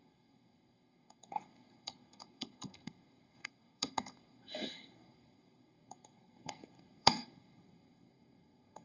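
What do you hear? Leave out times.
Sparse, irregular computer keyboard keystrokes and mouse clicks.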